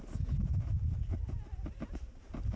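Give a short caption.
Plastic sledge sliding over packed snow.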